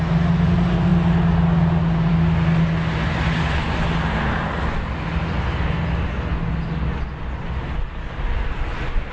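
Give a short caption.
Wind rumbling on the microphone over steady road noise.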